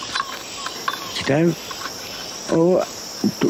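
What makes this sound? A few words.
machete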